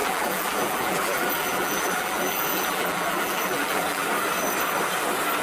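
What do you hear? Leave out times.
Heritage railway passenger carriages rolling past on a curved track: a steady noise of wheels running on the rails.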